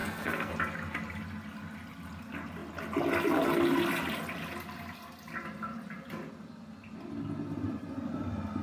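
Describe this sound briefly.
Older American Standard Cadet 3.5-gallon-per-flush toilet flushing.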